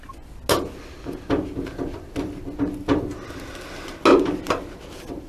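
Thin 20-gauge sheet-steel patch piece handled and offered up against a car body panel: a series of light metallic clinks and taps, the loudest about four seconds in.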